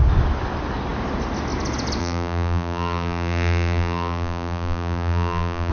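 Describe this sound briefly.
Outdoor ambience: a steady background hiss, with high-pitched chirps and short rapid trills from small wild animals several times.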